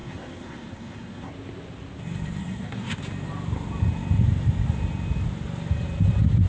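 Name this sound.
rooster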